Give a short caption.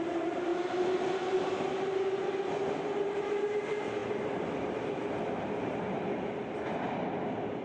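Moscow metro 81-717/714 ('nomernoy') train's traction motors whining up in pitch as it accelerates away.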